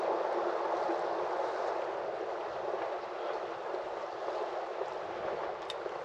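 Harbour water lapping and gurgling in a steady wash, with a couple of light clicks near the end.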